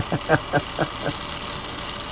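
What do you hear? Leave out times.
Steady rushing hiss of a Carlisle CC glassworking torch's flame, over a low steady machine hum.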